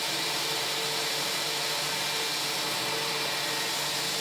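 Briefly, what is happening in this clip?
Jet turbine noise from a parked Airbus A320 at the gate: a steady whine and hiss with a constant hum, holding level without spooling up or down.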